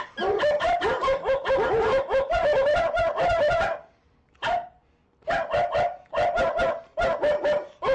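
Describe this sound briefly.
A dog yapping and yelping in rapid high-pitched runs, with short breaks between the runs, very loud throughout.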